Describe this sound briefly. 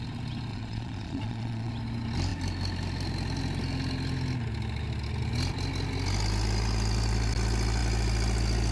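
Mahindra Yuvo 415 DI tractor's diesel engine idling just after being started.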